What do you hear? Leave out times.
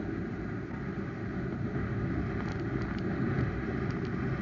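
Wind on the microphone and a snowboard gliding over snow behind a hand-held wing: a steady rushing noise, heaviest in the low end, with scattered faint ticks.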